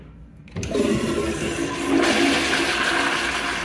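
Commercial toilet with a chrome flushometer valve flushing: a sudden rush of water starts about a second in, gets louder around two seconds in, and begins to fade near the end.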